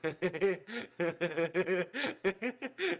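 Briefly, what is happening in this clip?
A man laughing without a break, a fast run of short chuckles and snickers.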